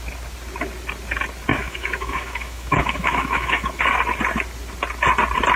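Scissors cutting open a plastic mailer bag: faint crinkly rustling of the plastic with a few sharp snips.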